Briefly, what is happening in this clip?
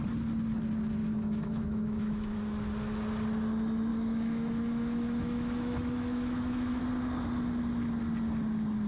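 Racing sportbike engine running hard at speed, heard from an onboard camera under heavy wind rush. Its pitch holds high through most of the stretch.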